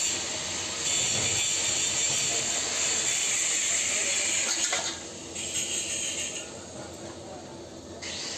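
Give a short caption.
Electric welding arc on a steel pipe joint, hissing steadily.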